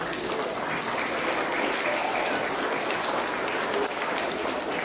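Audience applauding, a dense patter of many hands that swells about a second in and then holds steady.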